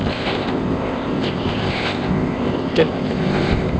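Wind buffeting the microphone over shallow surf washing across sand, a steady rushing noise with a few faint knocks.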